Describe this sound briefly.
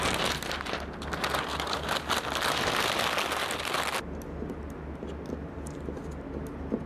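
Red adhesive masking film being peeled off a dyed wood board: an irregular crackling, crinkling rip as the tape lifts from the surface.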